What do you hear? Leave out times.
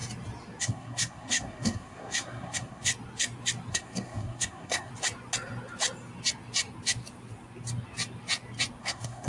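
Copic marker nib flicked across paper in quick, short strokes to colour hair.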